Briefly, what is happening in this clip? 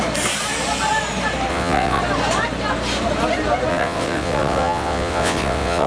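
Diesel engine of a MAN army truck idling under a babble of many voices.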